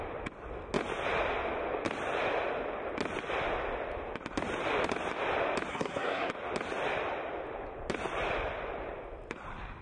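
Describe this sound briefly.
Tango automatic firework cake firing its shots in sequence.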